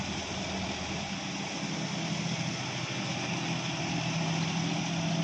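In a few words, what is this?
tractor engine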